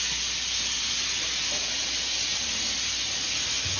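Steady sizzle of a burger patty frying in a pan, with a kitchen tap running into the sink as a tomato is rinsed.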